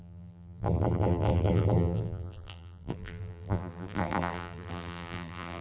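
A quick run of sharp clinks and taps of hard objects starting about a second in, followed by a few scattered louder knocks, with a faint steady tone in the middle.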